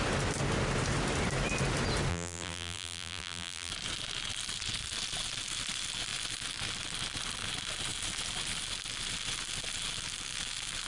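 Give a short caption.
A wood campfire crackling, with birds chirping now and then.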